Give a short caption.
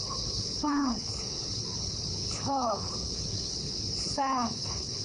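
Steady high-pitched drone of insects in the trees.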